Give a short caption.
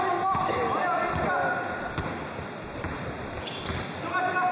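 Indoor basketball game on a hardwood court: the ball bouncing, sneakers squeaking, and players calling out.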